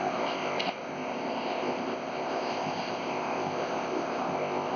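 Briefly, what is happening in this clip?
Alstom AS 02 steel-wheeled metro train running at speed, heard from inside the car: a steady rumble of wheels on rail with a faint hum in it.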